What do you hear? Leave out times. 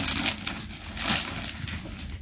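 Clear plastic bag crinkling and rustling as hands rummage through it, an irregular run of sharp crackles.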